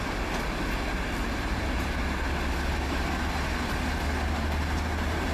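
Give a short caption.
Locomotive standing with a steady low rumble.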